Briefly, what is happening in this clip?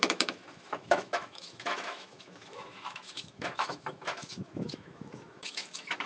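Bricklaying work.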